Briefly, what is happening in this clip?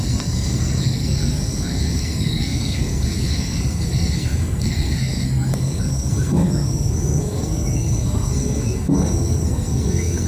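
Outdoor field ambience.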